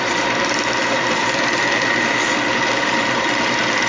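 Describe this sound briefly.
Wood lathe running steadily, its motor whining at a constant speed. A snakewood pen barrel spins on it while being hand-sanded with fine abrasive paper.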